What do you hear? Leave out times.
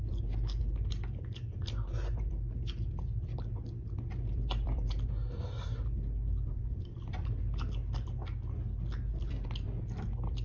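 Close-up chewing and wet mouth sounds of someone eating rice and stewed salmon with the fingers, made of many short clicks and smacks over a steady low hum.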